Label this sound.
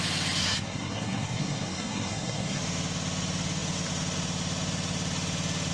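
steam locomotive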